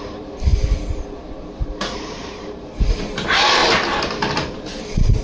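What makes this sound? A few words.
trash can lid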